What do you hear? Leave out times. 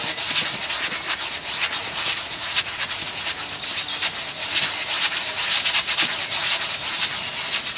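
Dry rustling and crackling of a mass of garter snakes crawling over one another, across dry leaves and gravel.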